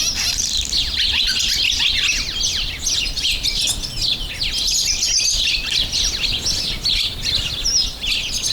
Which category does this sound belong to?
Sound effects > Animals